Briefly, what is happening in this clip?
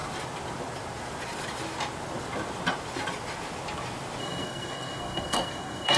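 Scattered metal clicks and clinks of rototiller belt-drive parts (pulley bracket, idler arm and linkage) being handled and fitted by hand.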